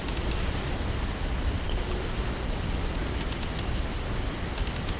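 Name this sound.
computer mouse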